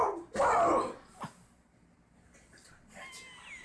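A man letting out two loud, strained wordless yells in the first second, then a single sharp knock about one and a half seconds in. A faint, high, wavering whine follows near the end.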